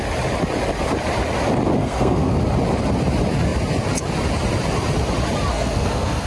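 Wind buffeting the microphone in a steady, heavy rumble, over the hiss of surf breaking on the shore.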